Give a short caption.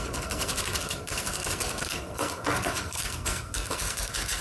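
Wadded plastic dabbed repeatedly onto a painted surface to apply paint: quick, irregular light taps with a few short pauses.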